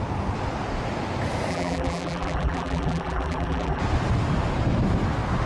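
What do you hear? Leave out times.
Steady wind rumble buffeting the microphone, mixed with road traffic noise.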